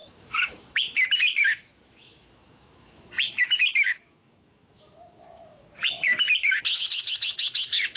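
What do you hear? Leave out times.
Red-whiskered bulbul singing.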